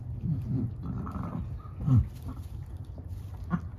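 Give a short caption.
A ewe making low, deep rumbling calls to her newborn lamb: several short grunts that fall in pitch.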